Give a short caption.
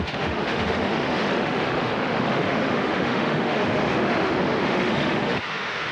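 Floodwater bursting into a coal mine.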